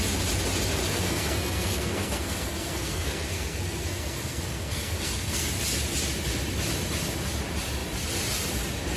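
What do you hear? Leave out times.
A mixed freight train's cars (boxcars, covered hoppers, a tank car and lumber flatcars) rolling steadily past close by: a continuous low rumble with rattling and the clatter of wheels over the rail.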